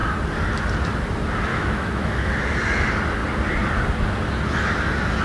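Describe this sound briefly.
Wind and road noise on a camera carried by a moving vehicle: a steady low rumble under a rough, fluttering hiss that never lets up.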